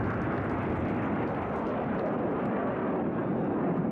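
Loud, steady jet noise from a formation of aerobatic display jets flying overhead.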